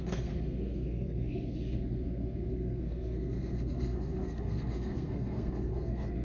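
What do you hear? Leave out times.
A pastel stick rubbing and scratching across paper as it lays down colour, over a steady low room hum.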